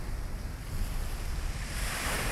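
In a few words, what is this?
ocean waves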